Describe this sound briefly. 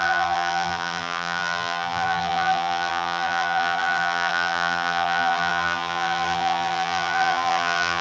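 Sound decoder in an H0-scale model of an ÖBB 1116 Taurus electric locomotive playing its running sound through the model's small speaker: a steady two-note electric whine over a hiss.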